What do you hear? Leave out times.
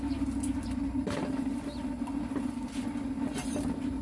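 Scattered knocks and clinks of cookware and utensils.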